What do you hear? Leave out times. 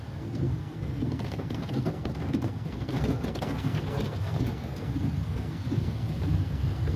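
Heavy rain falling on a car's roof and windscreen, heard from inside the cabin: a steady, dense patter over a low rumble.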